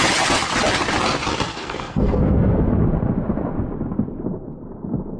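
A sudden loud thunder-like crash with a rolling rumble that surges again about one and a half seconds in, then slowly dies away, the hiss fading first.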